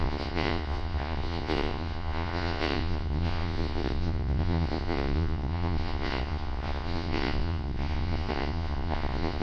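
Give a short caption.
Echigo Line local train running, heard from inside the passenger car: a steady rumble of wheels and running gear, with regular clicks of the wheels over rail joints.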